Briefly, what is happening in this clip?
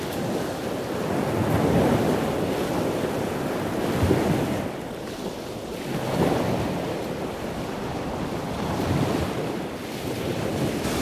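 Ocean surf breaking and washing up the beach, with wind rumbling on the phone's microphone.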